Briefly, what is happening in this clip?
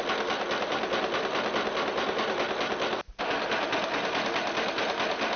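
Wire nail making machine running, a continuous fast mechanical clatter of rapidly repeating strokes.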